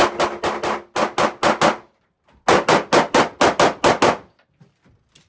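Rapid gunfire: sharp shots in quick strings of about four a second, with a short pause about two seconds in and a longer break after about four and a half seconds, as a shooter runs a timed stage.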